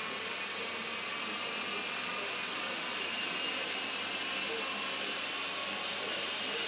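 Radio-controlled helicopter's motor and main rotor running on the spot, a steady whine over rushing air that grows slowly louder as the throttle is raised and the rotor makes more lift.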